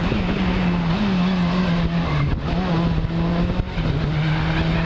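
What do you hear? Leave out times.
Citroën DS3 WRC rally car's 1.6-litre turbocharged four-cylinder engine heard from outside the car while it drives.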